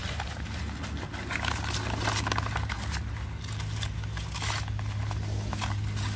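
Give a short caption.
Brown paper bag crinkling and crackling irregularly as hands unfold and open its folded top, over a steady low hum.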